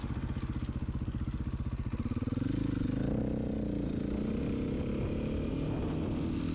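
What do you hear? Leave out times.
KTM 450 dirt bike's single-cylinder four-stroke engine running under way.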